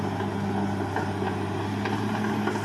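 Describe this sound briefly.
Caterpillar D6R XL bulldozer's diesel engine running steadily.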